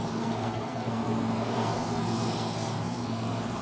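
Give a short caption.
Compressed-air paint spray gun hissing in long passes as paint goes onto the car body.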